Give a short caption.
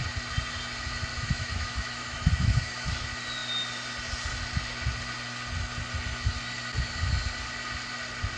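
Hot-air rework station blowing steadily: its small blower fan whirring and air hissing from the nozzle as it heats solder on a circuit board. Irregular low bumps and a few sharp clicks come over it.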